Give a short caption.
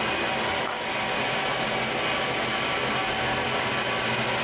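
Fadal VMC 3016HT CNC vertical machining center running under power: a steady motor whir with several whining tones.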